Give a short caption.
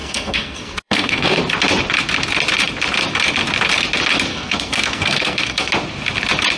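Hailstones pelting a window pane: a dense, rapid clatter of hard ticks on the glass.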